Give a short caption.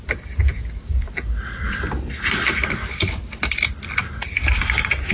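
Light plastic clicks and rattles from a fog light switch and its wiring connector being handled and fitted into the dash switch opening.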